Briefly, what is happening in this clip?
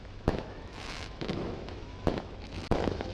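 Fireworks.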